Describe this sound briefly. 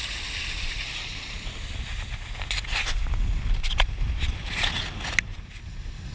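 Outboard-powered speedboat running at speed: a steady engine rumble under rushing wind on the microphone and water spray, with sharp knocks several times as the hull slaps over the waves.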